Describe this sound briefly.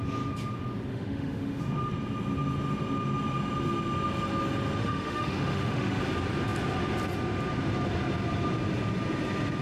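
Aeroexpress ESh2 (Stadler KISS) double-deck electric train arriving at a platform, rolling past and slowing to a stop.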